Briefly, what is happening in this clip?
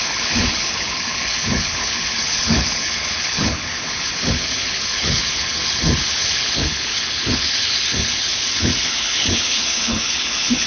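Hunslet Austerity 0-6-0 saddle-tank steam locomotive WD 152 pulling away with a train, steam hissing steadily from its open cylinder drain cocks.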